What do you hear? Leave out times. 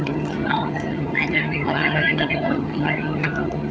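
Steady low roar of an Airbus A320-family airliner cabin in cruise, from the engines and airflow, with faint indistinct passenger voices underneath.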